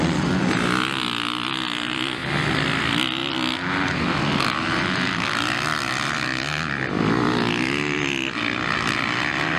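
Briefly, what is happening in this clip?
Motocross bike engines revving up and down through a corner, pitch rising and falling again and again as bikes accelerate, shift and pass.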